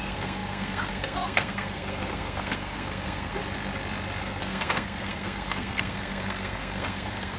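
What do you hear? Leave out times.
Bosch Classixx WTL6003GB condenser tumble dryer running: a steady motor and drum hum with scattered light clicks.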